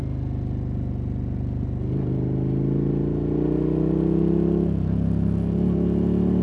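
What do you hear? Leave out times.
KTM 1290 Super Adventure S's 1301 cc V-twin running through a Wings aftermarket exhaust while riding through bends, its revs rising and falling with the throttle.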